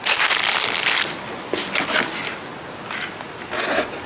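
Plastic packaging crinkling and rustling in short bursts as parts wrapped in plastic are handled. The longest bout comes in the first second, with smaller crinkles after.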